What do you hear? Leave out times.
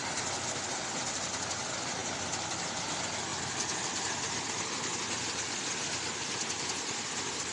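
Rice combine harvester running: a loud, steady engine and machinery din that holds even throughout.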